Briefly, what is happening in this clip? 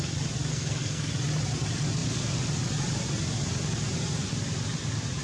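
A steady low rumble throughout.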